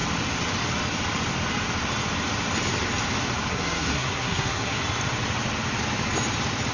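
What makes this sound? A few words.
bowl shaking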